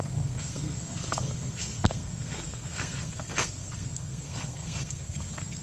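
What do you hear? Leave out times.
Outdoor ambience with a steady low rumble and scattered small clicks.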